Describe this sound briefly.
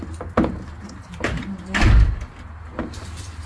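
Plastic clicks and knocks from hands working a headlight's wiring harness connector and plastic housing.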